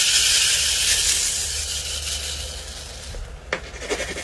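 Tiny black diamond-painting drills being shaken in a plastic sorting tray so they settle into rows: a dense rustling hiss that fades out after about three seconds, followed by a few light clicks.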